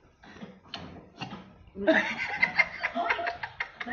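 People laughing: quiet at first, then breaking out loudly about halfway through.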